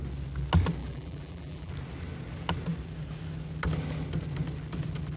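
Computer mouse and keyboard clicks: a single click about half a second in, another two later, then a quick run of clicks near the end, over a faint low hum.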